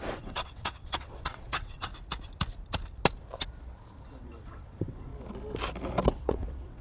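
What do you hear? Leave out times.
Bluestone patio slabs being tapped and nudged into place on a stone-dust bed.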